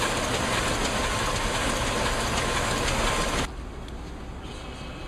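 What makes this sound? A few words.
hammer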